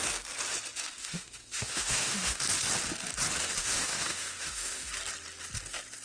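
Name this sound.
tissue paper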